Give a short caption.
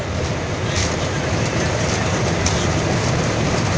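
A jet airliner touching down: a steady cabin hum.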